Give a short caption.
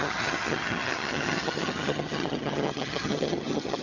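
Let L-410 Turbolet twin-turboprop's engines and propellers running at high power on the takeoff roll.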